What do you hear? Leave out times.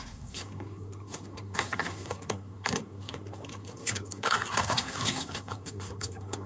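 Chunks of meat sizzling in a stainless-steel saucepan on an electric hob, turned with tongs that click and scrape against the pot.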